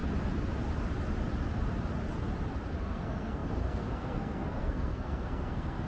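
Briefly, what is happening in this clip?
Steady road traffic noise from a busy city road: a continuous low rumble of passing vehicles with no single vehicle standing out.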